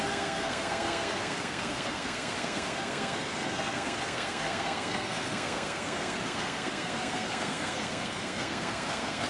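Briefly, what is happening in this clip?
Waterfall rushing steadily, a loud unbroken hiss of white water.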